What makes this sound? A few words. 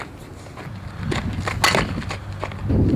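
softball bat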